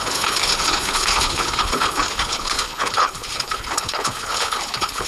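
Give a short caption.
Hyundai Trago 25-tonne dump truck tipping its load.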